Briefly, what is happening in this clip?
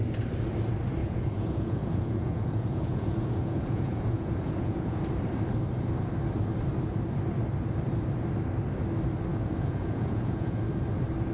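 Cabin noise of a Boeing 747-400 heard from a passenger seat: a loud, steady engine drone and rumble with a constant hum running through it.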